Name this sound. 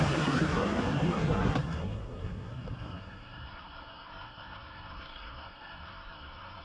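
wind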